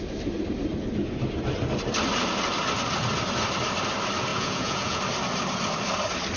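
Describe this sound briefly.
High-pressure water jets of a Futura SSA touchless car wash spraying the car, heard from inside the cabin. The spray comes and goes in passes as the gantry moves over the car.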